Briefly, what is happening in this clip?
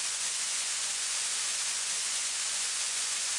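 Television static.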